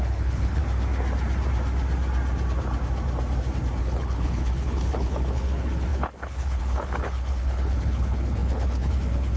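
Steady, loud wind and road rumble in a moving 1958 Chevrolet Impala convertible with the top down, briefly dipping about six seconds in.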